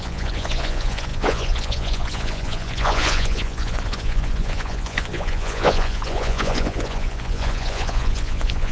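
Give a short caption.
Strong wind buffeting the microphone of a small fishing boat on rough, choppy water, with scattered splashes and slaps of waves against the hull.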